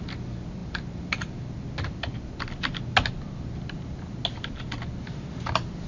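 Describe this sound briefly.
Typing on a computer keyboard.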